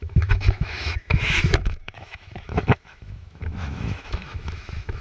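Close handling noise from an action camera being grabbed and knocked about against couch cushions and a child's body: irregular thumps, scrapes and rubbing with low rumble on the microphone.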